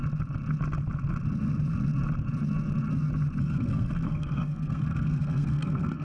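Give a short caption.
Mountain bike riding down a dirt trail, heard through its onboard action camera: a steady, muffled rumble of tyres, wind and frame vibration.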